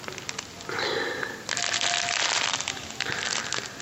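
Plastic film wrapping on a skein of cotton yarn crinkling faintly as it is handled in the hand, in short irregular spells from about a second in.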